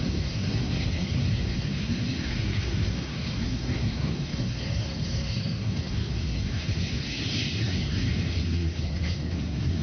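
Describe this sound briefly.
A CSX double-stack container freight train passes with a steady rumble of wheels on rail.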